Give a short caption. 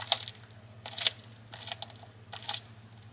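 Bearded dragon crunching a live giant horned hissing cockroach in its jaws.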